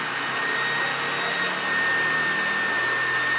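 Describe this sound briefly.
Small handheld motor-driven air tool running steadily with a high whine, used to clean solder residue off a circuit board.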